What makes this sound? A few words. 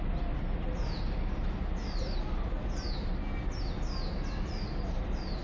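bird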